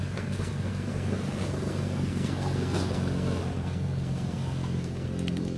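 An engine running steadily in the background, a little louder around the middle.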